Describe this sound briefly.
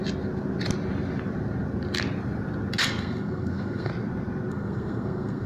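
Steady low background hum with a few short clicks and crackles of adhesive tape being handled and pressed into place inside an opened tablet.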